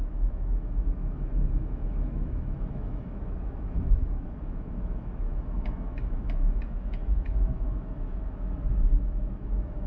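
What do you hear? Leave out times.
Road noise of a car driving on a freeway: a steady low rumble with a few heavier low surges.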